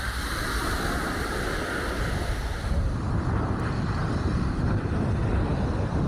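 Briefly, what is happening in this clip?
Wind rumbling and buffeting on the microphone over a steady wash of beach noise with small waves breaking on the shore.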